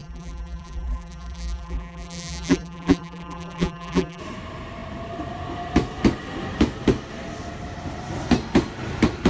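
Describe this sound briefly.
E657 series limited express electric train pulling out and picking up speed. Its traction motors give a rising whine, and its wheels clack over the rail joints in pairs that come closer and closer together as the cars pass.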